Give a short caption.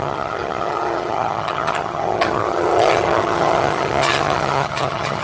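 Steel socket and wrench tightening a nut on a countersunk screw, giving scattered sharp clicks and scrapes as the nut draws the screw in to flare a ferrule into the fiberglass cowl. A steady motor drone of several pitched tones runs underneath.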